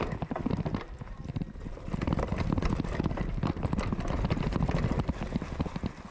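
Mountain bike clattering over a rough trail: a dense, irregular run of knocks and rattles from the frame, chain and tyres, easing briefly about half a second in.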